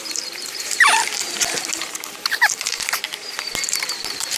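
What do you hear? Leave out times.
Scattered clicks and rustles of wires and a plastic winch control box being handled.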